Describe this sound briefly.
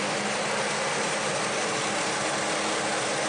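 Diesel engines of New Holland farm tractors with front push blades working hard while pushing and packing a corn silage pile: a steady engine drone under a wide rush of noise, stepping in pitch now and then.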